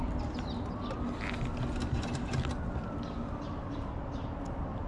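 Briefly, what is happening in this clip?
Emergency vehicle siren wailing.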